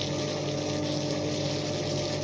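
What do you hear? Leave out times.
A steady mechanical hum with an even hiss behind it, unchanging throughout, the background of the kitchen while the finished chicken sits in the wok.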